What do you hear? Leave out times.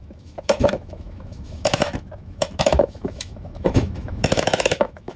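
Hammer driving a steel chisel into lumps of dried chaga on a wooden board.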